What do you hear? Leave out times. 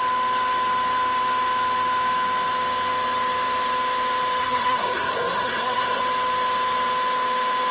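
Star SV-32 CNC Swiss-type lathe running: a steady machine hum with a constant high whine.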